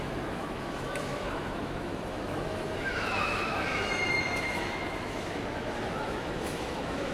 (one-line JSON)
{"title": "Aeroport, Barcelona, Spain - (-206) Airport walks", "date": "2021-08-05 14:50:00", "description": "Recording of an airport ambiance.\nRecorded with Zoom H4", "latitude": "41.30", "longitude": "2.08", "altitude": "15", "timezone": "Europe/Madrid"}